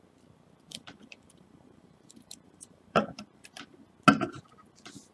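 Small clicks and taps of nail-stamping tools being handled and set down on a tabletop, with two louder knocks around the middle.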